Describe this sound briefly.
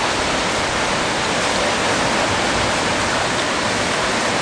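Heavy hurricane rain pouring down, a dense, steady hiss.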